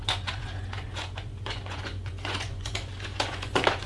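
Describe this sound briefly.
Packaging crinkling and rustling, with irregular small clicks and taps, as a small light-sensor module is unwrapped and handled. A steady low hum runs underneath.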